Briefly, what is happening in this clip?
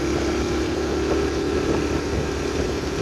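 Yamaha AG125 single-cylinder two-stroke motorcycle engine running at a steady cruising speed, with wind on the microphone.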